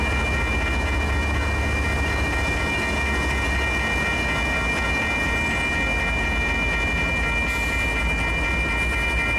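CSX diesel-electric freight locomotives passing at close range, their engines running with a steady low hum and wheels clacking over the rails. A steady high ringing, the crossing bell, sounds over it throughout.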